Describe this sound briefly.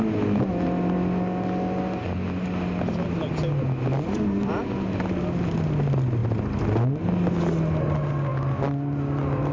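Citroën Saxo VTS's four-cylinder engine, heard from inside the cabin, driven hard on track, its pitch rising and falling with the revs.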